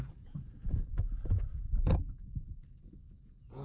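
A few sharp knocks and thumps with a low rumble of handling noise from moving about in a small fishing boat, over a faint steady high whine.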